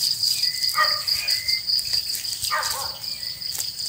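Crickets trilling steadily in a high, even band. Short pitched calls come about every two seconds, with a few light clicks from the wire-mesh trap being handled.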